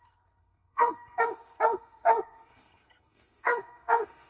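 Treeing dog barking up a tree, its quarry treed: seven loud chop barks, four in quick succession about a second in, then three more near the end, each dropping slightly in pitch.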